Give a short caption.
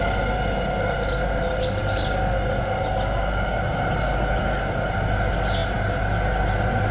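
Steady background hum with several whining tones.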